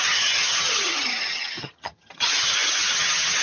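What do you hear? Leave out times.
Angle grinder with a cutting disc running as it cuts through a plastic rod holder.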